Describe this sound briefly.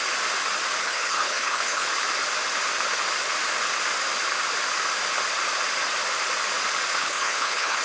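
Steady rush of falling water from a waterfall cascade, an even hiss with no break or change.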